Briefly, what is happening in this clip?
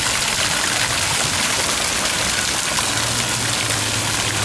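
Fountain water jets splashing steadily into a stone basin.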